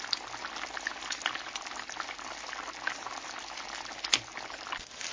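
Risotto rice simmering in broth in a pan, bubbling and popping as a wooden spatula stirs it, with one sharp knock a little before four and a half seconds in. Near the end it turns to a louder, denser sizzle as the rice, its liquid nearly cooked off, fries in the pan.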